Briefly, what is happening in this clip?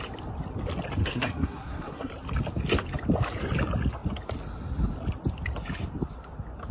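Wind rumbling on the microphone and water slapping against the hull of a bass boat in choppy water, with a few short knocks and splashes.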